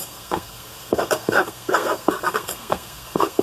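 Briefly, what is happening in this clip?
A pen writing on a sheet of paper on a clipboard. It makes faint short strokes in quick clusters, letter by letter, with brief pauses between words.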